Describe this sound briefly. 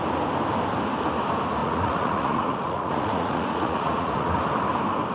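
Steady background hum of road traffic passing by outdoors.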